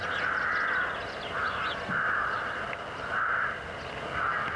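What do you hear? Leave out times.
A flock of crows cawing continuously, with many short calls overlapping.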